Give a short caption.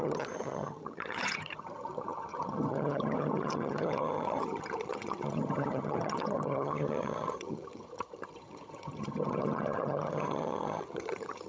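Scuba diver breathing through a regulator underwater.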